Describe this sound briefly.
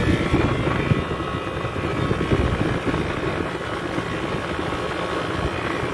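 Window-type air conditioner running, its fan and compressor giving a steady whirring hum with several steady tones, on test with a newly fitted thermostat.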